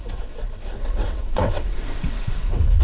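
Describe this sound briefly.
Wires being handled and fed through a plastic case: faint scattered clicks and rustles.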